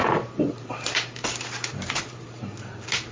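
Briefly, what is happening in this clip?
Hands handling packaging and small parts on a desk.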